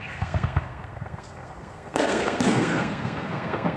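A 4-inch golden titanium willow aerial shell bursting with a sharp bang about two seconds in, a second bang following half a second later.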